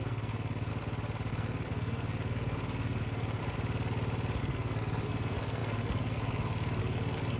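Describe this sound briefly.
Royal Enfield Bullet 350's single-cylinder engine idling steadily while the carburettor's air-fuel mixture screw is slowly turned out to find the best idle.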